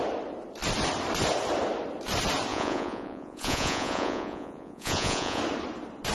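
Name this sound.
rifle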